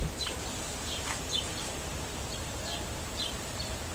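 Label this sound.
cat landing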